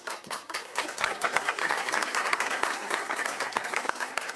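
Audience applauding. The clapping swells about a second in and thins out near the end.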